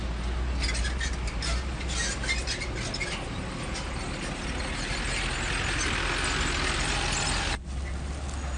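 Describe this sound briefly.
Heavy diesel dump trucks running and driving on a dirt haul road, a steady low rumble with hiss.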